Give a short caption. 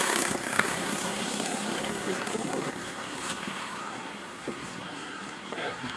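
Small go-kart engines running as karts lap the track.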